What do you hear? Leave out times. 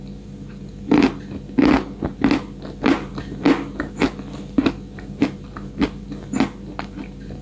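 Close-miked biting and chewing of dry, medium-hard chunks of Astana 2 white edible clay, heard as sharp, irregular crunches.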